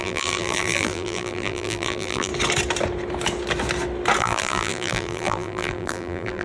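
Paper bills and cash envelopes being handled: soft rustling and scattered light clicks, with a short flurry of sharper clicks about halfway through. A faint steady hum runs underneath.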